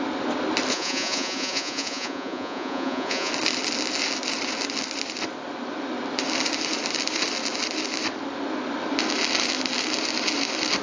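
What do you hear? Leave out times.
Stick (manual electrode) arc welding of a pipe joint: the arc gives a steady crackle and sizzle.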